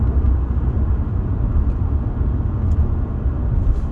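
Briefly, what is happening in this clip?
Car driving at highway speed, heard from inside the cabin: a steady, deep rumble of road and engine noise.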